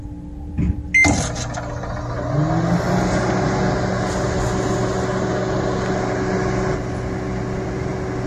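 GE Spacemaker II microwave oven starting a defrost cycle: two clicks and a short beep about a second in, then its hum rises in pitch around two and a half seconds in and settles into a steady drone.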